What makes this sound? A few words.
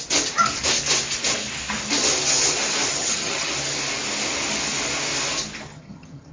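water gun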